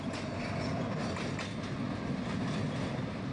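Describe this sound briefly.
Freight train's container flat wagons rolling past close by.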